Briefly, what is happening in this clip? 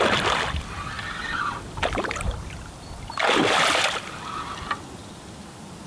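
A hooked pike thrashing at the surface as it is played in, making three splashes.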